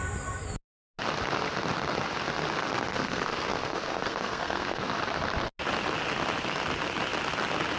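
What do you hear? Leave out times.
Steady rain falling on garden plants and umbrellas, with many separate drops heard.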